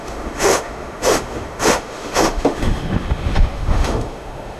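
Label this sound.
freeze spray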